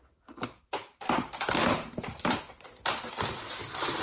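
A plastic mixing bowl and other kitchen things being handled and set down on a counter, giving a run of light knocks and thunks. From about three seconds in there is a steady hiss, with a few softer knocks over it.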